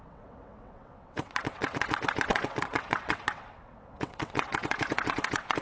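Planet Eclipse Gmek mechanical paintball marker firing two rapid strings of shots, the first starting about one and a half seconds in and the second after a short pause about four seconds in.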